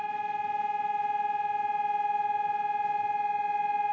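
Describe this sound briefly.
Public seismic-alert siren.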